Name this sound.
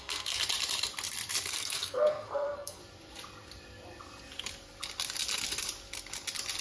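seasoning packet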